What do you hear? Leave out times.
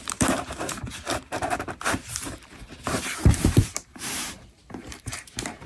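A cardboard shipping box is handled and opened: packing tape is slit with a blade and torn, with cardboard flaps scraping and crinkling.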